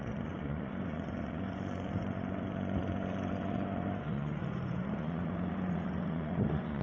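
Tractor's diesel engine running steadily, its pitch dropping a little about halfway through. Near the end the sound cuts out for a moment, then wind buffets the microphone.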